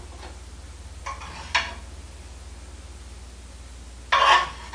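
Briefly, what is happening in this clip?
A serving utensil scraping and clinking against a skillet and a plate as chicken is served, in a few short separate bursts over a steady low hum.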